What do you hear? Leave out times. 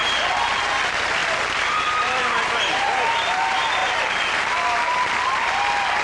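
Studio audience applauding steadily, with scattered cheers and shouts through the clapping.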